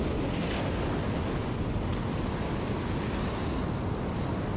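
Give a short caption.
Heavy sea surf breaking and washing over shoreline rocks, with wind buffeting the microphone as a low rumble.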